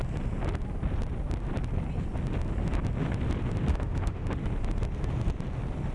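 Wind buffeting the microphone: a steady, loud low rumble, with scattered faint clicks through it.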